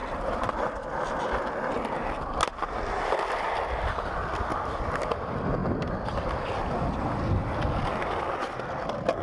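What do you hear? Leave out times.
Skateboard wheels rolling on cement, with sharp clacks of the board striking the concrete.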